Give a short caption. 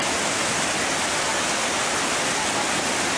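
Loud, steady rush of white water pouring over rocks at a waterfall and its rapids.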